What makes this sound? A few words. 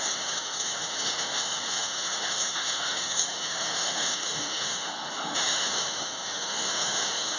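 shower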